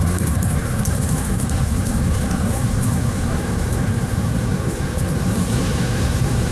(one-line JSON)
{"title": "Palmer Square, Chicago, IL, USA - Sprinkler in Backyard", "date": "2013-07-18 11:32:00", "description": "Hot, summertime, sprinkler in backyard, dad & 2-1/2 year old girl playing hide & seek... birds, cta train, air conditioner.", "latitude": "41.92", "longitude": "-87.70", "altitude": "182", "timezone": "America/Chicago"}